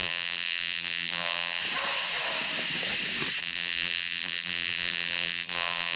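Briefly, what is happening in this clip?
Redbone coonhounds baying in the distance a few times, over a steady high chorus of summer-night insects.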